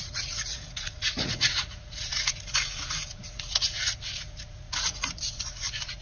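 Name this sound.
paper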